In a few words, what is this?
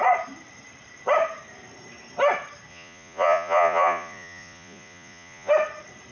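dog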